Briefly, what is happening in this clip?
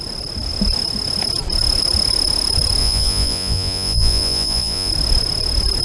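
Night insects trilling in a steady, high-pitched chorus that never lets up, over a low rumble.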